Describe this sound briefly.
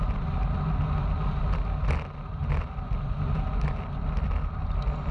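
Wind rushing over a bike-mounted camera's microphone, mixed with road-bike tyre rumble on the asphalt during a downhill descent. Occasional short knocks come from bumps in the road surface.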